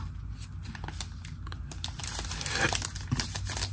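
Sealed foil trading-card packs faintly crinkling and rustling as they are handled and shuffled by hand.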